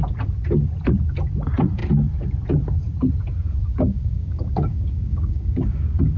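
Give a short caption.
Motorboat underway on a lake: a steady low rumble of engine and wind.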